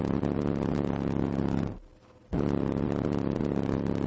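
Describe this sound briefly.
Heavily distorted bass from a 15-inch Kicker L7 subwoofer in a ported enclosure tuned to 25 Hz, played at high output.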